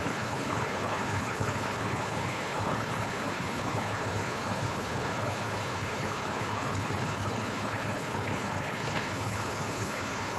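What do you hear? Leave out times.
Water pouring steadily over a low concrete weir and churning in the pool below, an even rushing sound.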